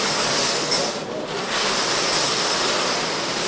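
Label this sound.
lottery cage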